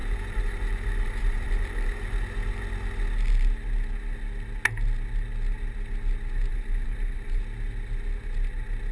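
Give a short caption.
Pipistrel Virus Short Wing light aircraft's engine and propeller running at taxi power, with propwash buffeting the microphone into a heavy low rumble.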